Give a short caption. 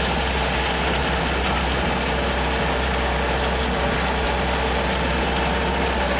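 Skid steer loader engine running steadily under load, heard from the operator's seat, while its hydraulically driven Bobcat 72-inch sweeper broom turns against the pavement. A steady deep rumble carries a mechanical clatter and a few whining tones that drift slightly in pitch.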